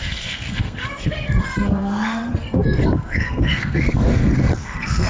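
Waterbirds, gulls and ducks among them, giving several short calls over a steady low rumble.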